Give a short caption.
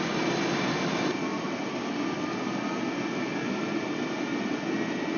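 Boeing 737-200's Pratt & Whitney JT8D jet engines spooling up during start.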